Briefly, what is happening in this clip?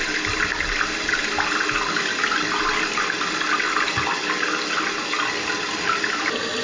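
A toilet tank filling.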